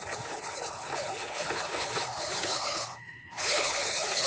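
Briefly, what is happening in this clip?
Small electric motor and gearbox of an RC scale crawler whining, the pitch wavering up and down with throttle as it drives over rough dirt, getting louder as it approaches.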